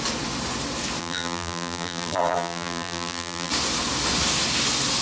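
Chicken frying in oil in a frying pan, sizzling steadily, as garlic and onion are spooned in and stirred, with a few light spoon clicks and one louder clink about two seconds in. The sizzling gets louder about two and a half seconds in.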